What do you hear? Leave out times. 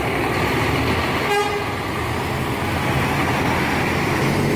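Diesel coach engines running and moving through a bus terminal, with street traffic.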